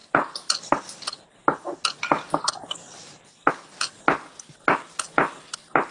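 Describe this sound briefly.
Knife slicing garlic cloves on a cutting board.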